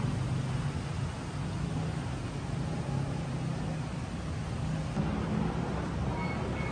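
Steady low rumble and hum of a moving vehicle, with two short high beeps near the end.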